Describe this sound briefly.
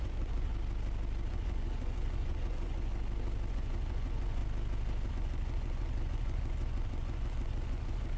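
Cummins 4BT four-cylinder turbo diesel idling steadily while still cold after a cold start, heard inside the cab with the engine sound distorted by the recording.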